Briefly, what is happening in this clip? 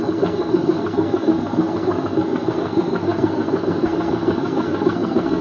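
Beko front-loading washing machine spinning its drum at a steady speed: a constant mechanical hum from the motor and drum, unchanging throughout.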